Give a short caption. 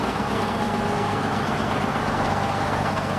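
Diesel engines of classic AEC lorries running as they drive slowly past.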